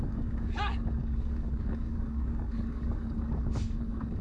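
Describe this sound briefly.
Steady vehicle motor noise with a constant hum and wind rumbling on the microphone, from a camera moving alongside at running pace. A few brief high-pitched wavering sounds cut through.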